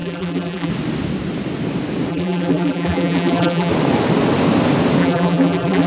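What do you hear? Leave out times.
Heavy surf: big swells breaking and rushing up the beach in a gale, with wind buffeting the microphone.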